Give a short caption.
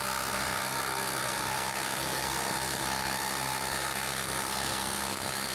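Hilti 12-volt brushless impact driver hammering steadily as it drives a 4-inch lag screw into a log round.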